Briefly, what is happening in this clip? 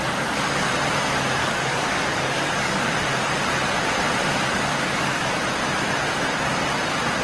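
Heavy rain pouring steadily onto a corrugated metal roof and streaming off its edge.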